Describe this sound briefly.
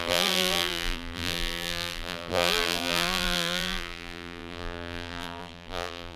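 Mini motocross bike engine revving up and down as it is ridden round a dirt track, the pitch climbing repeatedly and dropping back at each shift or easing of the throttle.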